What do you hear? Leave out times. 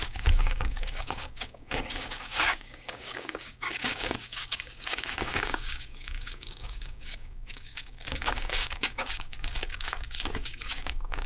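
A sheet of grid paper being folded by hand on a cutting mat: irregular rustling and sliding of the paper, with short sharp crinkles as the folds are pressed flat.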